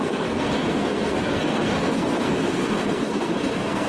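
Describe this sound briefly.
CSX freight train rolling past a grade crossing: a steady, loud run of tank cars, covered hoppers and gondolas, their steel wheels running on the rails.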